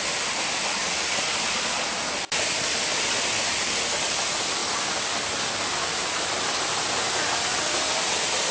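Waterfall splashing down a stone wall: a steady, full rush of falling water, which drops out for an instant about two and a half seconds in.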